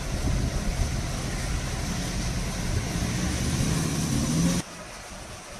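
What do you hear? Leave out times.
Steady low rumbling background noise.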